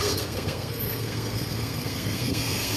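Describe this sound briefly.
Songthaew pickup-truck shared taxi on the move, heard from its open rear passenger bed: a steady low engine hum with road and traffic noise and a few short rattles.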